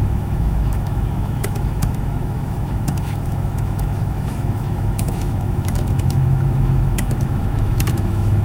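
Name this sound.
keyboard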